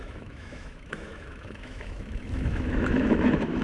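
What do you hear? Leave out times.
Specialized Turbo Levo e-mountain bike being ridden: tyre and rolling noise with a steady hum underneath.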